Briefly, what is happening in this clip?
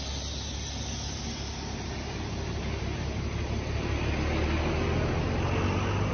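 Large decorated fun-ride truck rolling slowly past close by.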